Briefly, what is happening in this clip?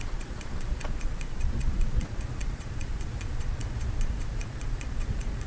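A clock ticking steadily, with even, regular ticks over a low rumble.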